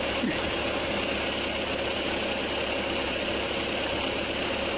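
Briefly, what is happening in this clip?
Mahindra 585 DI tractor's diesel engine running at a steady speed, driving a spray pump.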